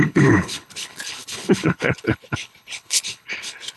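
Short non-speech vocal sounds from a man close to the microphone: one throat clear, then a string of brief breathy mouth noises.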